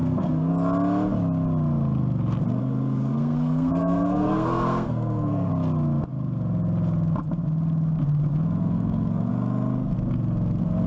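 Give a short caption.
LS1 V8 engine of an Exomotive Exocet autocross car revving up and down over and over as the driver accelerates and lifts between cones, its pitch repeatedly climbing and falling.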